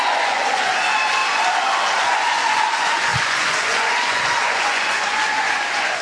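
Church congregation applauding, with a few voices calling out over the clapping. The applause dies down near the end.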